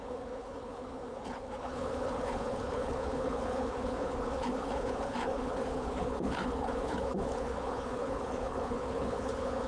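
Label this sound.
honey bees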